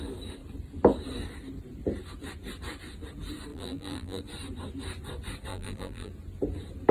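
Chalk rubbing on paper in quick, repeated back-and-forth strokes as a thick line is drawn, faint, with a few sharper, louder strokes now and then and more of them near the end.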